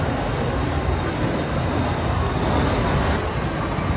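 Busy rail station ambience: a steady low rumble under the general noise of a dense crowd.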